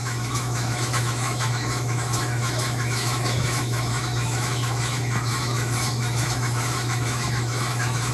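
A faint, steady low hum under a light scratchy hiss, unchanging throughout.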